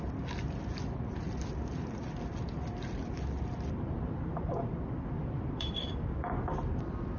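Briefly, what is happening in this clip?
Chopsticks tossing shredded carrots in a brass bowl, with occasional sharp clinks against the metal that ring briefly.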